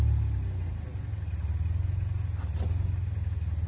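Jeep Wrangler's engine rumbling at low revs as it crawls up a rocky slope, swelling briefly at the start and then holding steady.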